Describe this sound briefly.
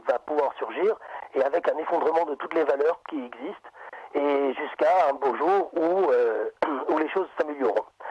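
Only speech: a man talking on radio.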